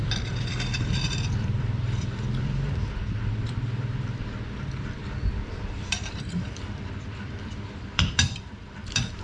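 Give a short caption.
Metal spoon clinking and scraping against a ceramic rice bowl during a meal.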